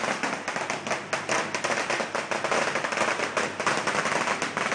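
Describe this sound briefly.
A long string of firecrackers going off in a rapid, unbroken crackle of bangs.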